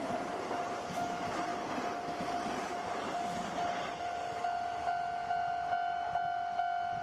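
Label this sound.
crossing bell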